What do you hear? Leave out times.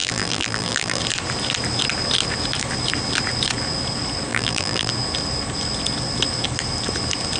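Young Virginia opossum crunching dry cat food kibble.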